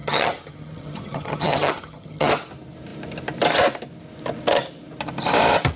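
Cordless impact run in a series of short bursts, about one a second, snugging down the 10 mm bolts that hold a car's metal windshield cowl.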